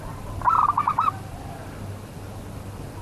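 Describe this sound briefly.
Caged zebra dove (perkutut) cooing.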